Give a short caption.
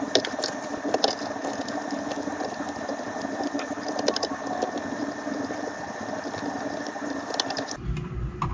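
Small metal screws and a nut clicking and tapping as a 3D-printed bed pull is fastened by hand to a 3D printer's metal bed plate.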